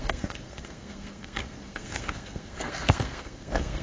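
A page and a paper flap of a large hardback picture book being handled and turned: soft paper rustles and light clicks, the loudest about three seconds in.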